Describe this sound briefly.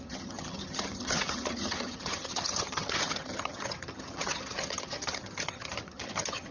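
Clear plastic packets of diamond-painting rhinestones crinkling as they are handled, folded and tucked into a plastic zip bag, with irregular crackles throughout.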